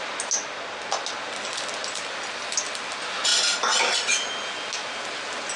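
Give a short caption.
Cashews starting to fry in a little hot ghee in a steel kadhai: scattered small pops and clicks over a faint steady hiss.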